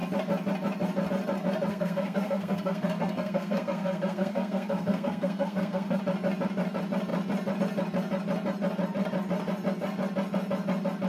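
Chenda drums played in a fast, continuous roll, a loud, dense and unbroken beat.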